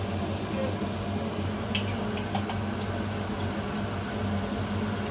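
Tomato sauce cooking in a wok, a steady hiss over a low hum, with two light clicks about one and a half seconds in.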